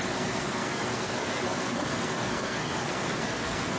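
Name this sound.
ambient noise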